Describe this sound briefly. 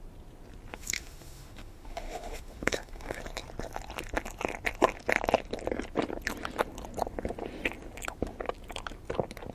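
Close-miked eating of ice cream cake.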